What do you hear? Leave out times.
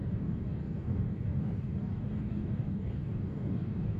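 Steady cabin noise inside a Boeing 787 Dreamliner on its descent to land: a low rumble of the engines and airflow, with faint steady high whines over it.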